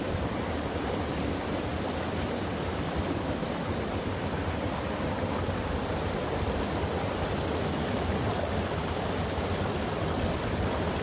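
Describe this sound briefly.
Water of a mountain valley stream running, a steady rushing that holds even throughout.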